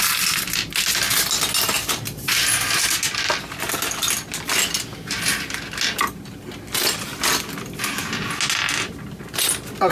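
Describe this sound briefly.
Small metal screws and fittings clinking as they are gathered by hand and dropped into a clear plastic hardware bag, which crinkles as it is handled. The clinks come as many short, irregular clicks, with stretches of crackling from the bag.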